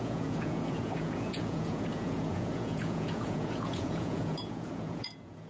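Steady low hum and hiss from the room, picked up by the phone's built-in microphone, with soft eating sounds and a few light clicks of wooden chopsticks against a ceramic bowl. The hum drops sharply after a click about five seconds in, then slowly builds back.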